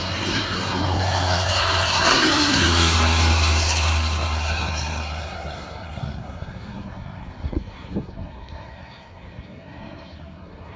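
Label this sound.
propeller plane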